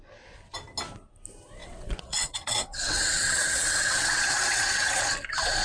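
A few light clinks of dishes, then water poured into a steel pot of batter in a steady stream for about two and a half seconds, with a shorter pour near the end.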